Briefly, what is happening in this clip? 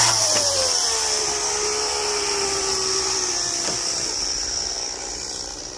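Two-stroke petrol chainsaw sawing through wooden pallet crates, its engine revving up and down again and again as it cuts.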